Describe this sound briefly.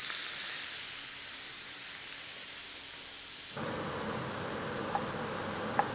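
Marinated goat chops sizzling on a smoking-hot ridged grill pan: a steady, loud, high hiss.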